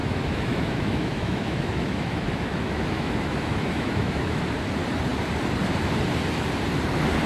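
Steady rushing noise of wind and sea surf, even and unbroken, stepping up slightly at the start.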